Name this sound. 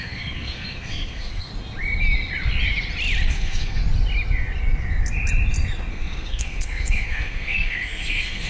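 birds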